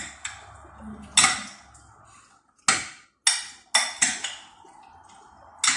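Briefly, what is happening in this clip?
A spoon clinking against a glass bowl while stirring shrimp in a marinade.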